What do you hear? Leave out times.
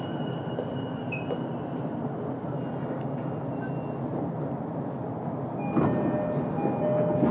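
Running sound inside a JR East E233-1000 series electric train's motor car as it rolls slowly into its terminal stop.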